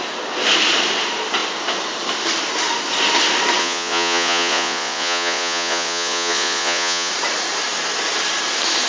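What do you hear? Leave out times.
New York City subway train pulling into an elevated station: wheels clacking over the rail joints.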